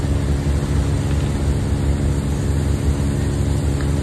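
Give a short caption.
Heavy diesel engine of the ore-unloading machinery running steadily with a deep, even hum.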